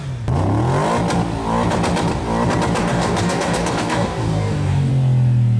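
Aston Martin V8 Vantage's V8 engine being revved while stationary: the revs climb, are held high for about three and a half seconds, then drop back to a lower steady note that slowly settles.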